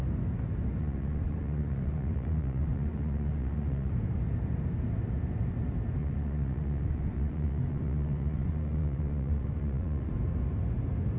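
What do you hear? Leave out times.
Steady low rumble inside the cabin of an Airbus A350 descending to land: the noise of its Rolls-Royce Trent XWB engines and the airflow over the fuselage, with faint steady tones over it.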